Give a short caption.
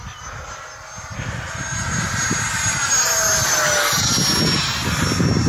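A 10-blade alloy electric ducted fan on a 3000 kV inrunner motor whines in flight in a model MiG-15 jet.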